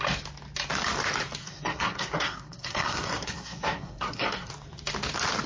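A run of irregular clicks and taps from oracle cards being handled and shuffled on a table.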